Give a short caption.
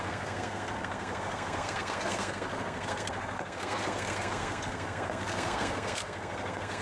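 Sailboat's engine running steadily while the mainsail is hoisted by hand.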